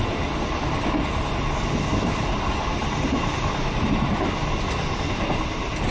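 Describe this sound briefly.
Passenger train running along the track.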